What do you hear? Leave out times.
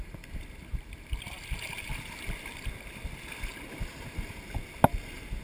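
Small sea waves sloshing and slapping around a camera held at the water surface, giving a constant wash with frequent irregular low thumps.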